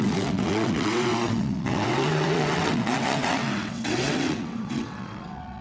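Mud truck engine revving hard at full throttle, its pitch climbing and falling several times as it runs through a mud hole, then dropping away near the end.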